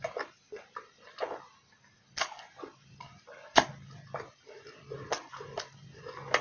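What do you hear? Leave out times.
A person chewing a mouthful of taco with a hard-fried corn shell: a run of sharp crunches and mouth clicks at irregular intervals, about half a dozen standing out, between softer chewing.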